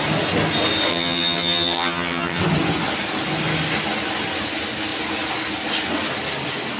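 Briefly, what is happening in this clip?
Annovi Reverberi plunger-pump pressure washer, driven by a 3 HP single-phase electric motor, running steadily. A hum sits under the hiss of the high-pressure water jet.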